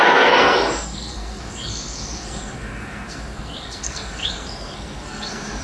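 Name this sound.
aircraft, birds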